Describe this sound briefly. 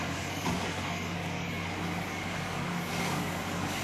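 Wheeled excavator's diesel engine running steadily while working its boom over a loaded truck, with a few short knocks of the load or attachment.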